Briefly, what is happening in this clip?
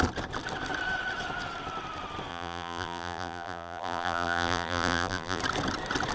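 Slash RC short-course truck heard from a camera mounted on it: its motor and gears whine, rising and falling in pitch as it speeds up and slows, over a constant crunching of tyres on gravel and ground.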